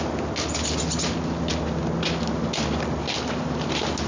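Footsteps on stone garden steps, a sharp step about every half second, with a brief high bird chirp about a second in over a steady low hum.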